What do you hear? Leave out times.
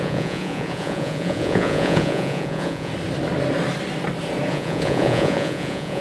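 Spirograph-style drawing machine with wooden gear discs running.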